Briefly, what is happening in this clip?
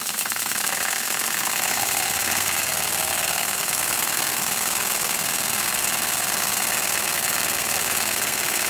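Homemade twin oscillating-cylinder model steam engine running on compressed air: a fast, steady hissing chuff of exhaust from the two cylinders.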